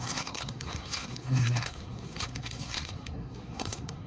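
Small clear plastic parts bag crinkling and crackling in the hand as it is turned over, with scattered light clicks.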